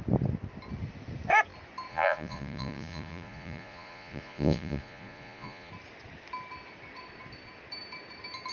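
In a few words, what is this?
animal bell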